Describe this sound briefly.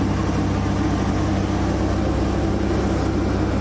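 Mercedes OM642 3.0-litre V6 diesel engine running steadily at a raised speed of just under 2,000 rpm, held there for a forced diesel particulate filter regeneration.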